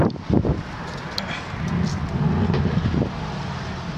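A car engine idling steadily, with wind noise on the microphone and a few soft knocks in the first second.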